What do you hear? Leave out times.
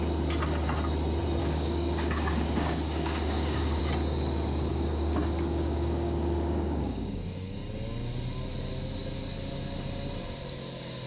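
Bobcat E26 mini excavator's diesel engine running steadily at high speed, with scattered sharp knocks.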